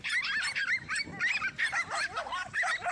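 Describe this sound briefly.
A pack of dogs barking and yapping nonstop, many barks overlapping, some high and yelping, as they hold a cornered lizard at bay.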